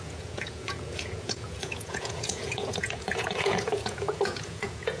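Motor oil pouring from a quart bottle into a plastic funnel, with irregular glugging pops and drips, the loudest about three and a half seconds in.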